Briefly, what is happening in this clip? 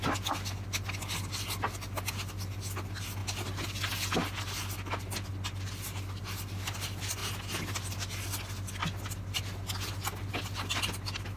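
Fingers tearing crispy batter and meat off a deep-fried whole chicken, with chewing and scattered small crackles and clicks, a few louder than the rest. A steady low hum runs underneath.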